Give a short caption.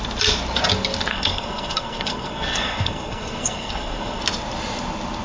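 Scattered small clicks and taps of hands fitting a freshly soldered ESC board onto the standoffs of a carbon-fibre drone frame.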